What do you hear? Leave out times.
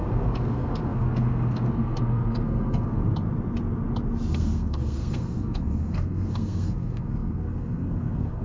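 Cabin sound of a 2024 Volkswagen Golf's 1.5 TSI four-cylinder petrol engine and tyres while driving: a steady low rumble whose engine note shifts slightly up and down.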